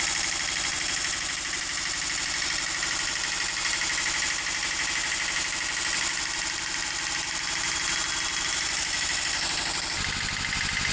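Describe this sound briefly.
Piaggio Ape three-wheeler's diesel engine idling steadily with a fast, even knocking beat.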